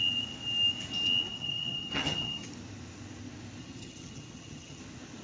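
Waratah Series 2 B-set train's door-closing warning, a high pulsing beep, with the sliding doors shutting in a single thump about two seconds in. The beeping stops soon after, leaving a steady low rumble in the carriage.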